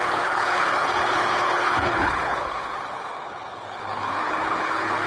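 Drill press motor running with a steady hum while its bit bores into a wooden board. A little over one and a half seconds in, a knock cuts the tone off and the sound dies down. About four seconds in, the motor spins back up with a rising whine.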